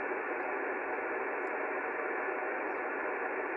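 Steady hiss of receiver noise from an Icom transceiver's speaker tuned to 144.268 MHz upper sideband, with no station audible on the frequency. The hiss is narrow and band-limited, as heard through the radio's SSB filter.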